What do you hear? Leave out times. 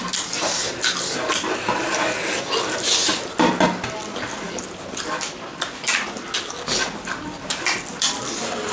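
Close-miked eating by hand: wet chewing and lip-smacking on chicken curry and rice, with many short sharp clicks and fingers scraping rice on the plate.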